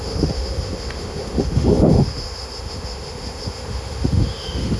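Insects chirring in a steady, evenly pulsed high trill, over a low irregular rumble that swells briefly about two seconds in.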